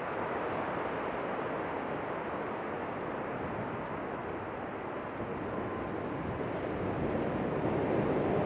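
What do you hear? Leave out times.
Ocean surf breaking and washing up a sandy beach.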